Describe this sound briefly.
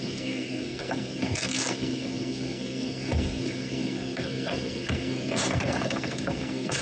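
Irregular sharp clicks and rattles of hands and a small hand tool working on wiring and plastic trim under a car's steering column.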